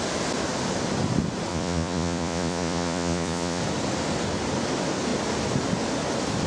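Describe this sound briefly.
Hurricane-force wind blowing hard with rain, gusting over the microphone in a loud, steady rush.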